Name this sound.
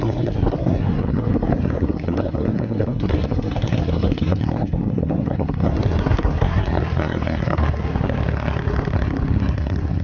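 tractor engine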